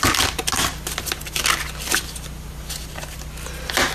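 An oracle card deck shuffled by hand: a quick run of crisp card clicks and flicks in the first second, a quieter stretch of faint ticks, then another sharp click near the end.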